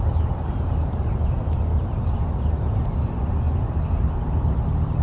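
Steady low rumble of wind buffeting an outdoor phone microphone, with a few faint high chirps.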